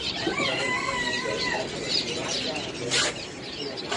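A chorus of caged birds chirping and whistling over one another, with one drawn-out call about a second in and a short, loud rustling burst a little after three seconds in.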